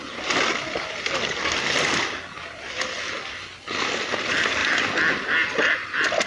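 Waterfowl calling in a quick run of short honks, about three a second, starting a little after halfway. Under it is faint rustling of a plastic tarp being handled.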